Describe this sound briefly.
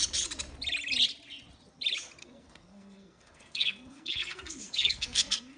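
A flock of budgerigars chirping and chattering.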